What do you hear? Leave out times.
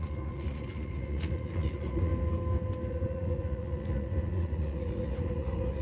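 CRH1A electric multiple unit under way, heard from inside the coach: the traction motors and their inverter make a steady whine that slides slowly down in pitch, over a low rumble from the wheels on the track.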